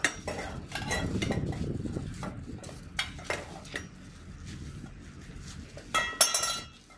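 Steel trampoline frame tubes clinking and knocking together as they are handled and fitted into one another. The loudest is a ringing metal clink near the end.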